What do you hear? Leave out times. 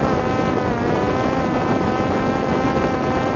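Parrot Disco fixed-wing drone's electric motor and propeller whining steadily over wind rush.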